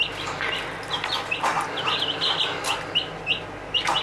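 Young broiler chicks peeping: short, high peeps repeated a few times a second.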